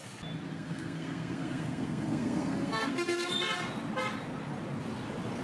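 Motor vehicle running with a steady low rumble, and a horn tooting for about a second around three seconds in.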